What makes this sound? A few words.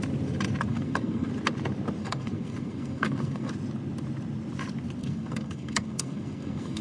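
hand tools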